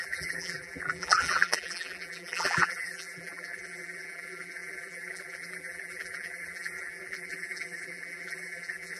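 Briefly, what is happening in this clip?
Water heard underwater in a swimming pool: short swishing, splashy bursts.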